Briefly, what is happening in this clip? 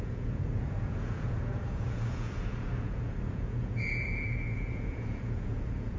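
Steady low rumble of an indoor ice arena heard from behind the net.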